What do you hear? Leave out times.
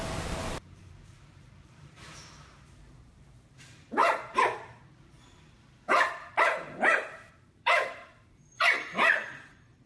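Dachshund puppy barking at its own reflection in a mirror.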